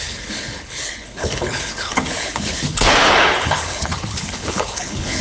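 A single sharp explosive bang about three seconds in, from an on-set effect during an action take, trailing off in a hiss over about half a second. Fainter knocks and clicks come before and after it.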